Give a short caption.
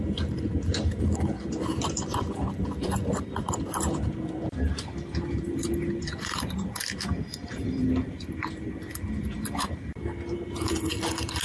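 Small hand tools scraping and rubbing on a paper loudspeaker cone, a thin blade picking at the centre around the voice coil, with scattered light clicks.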